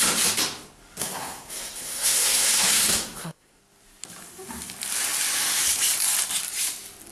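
Cardboard box flaps being pulled open, the card scraping and rustling, then hands handling the foam packing tray and plastic bags inside. The sound breaks off suddenly about three and a half seconds in and comes back quieter.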